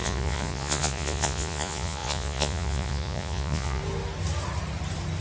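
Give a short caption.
Wire whisk stirring thick flour batter in a glass bowl, its tines clicking irregularly against the glass, over a low steady hum.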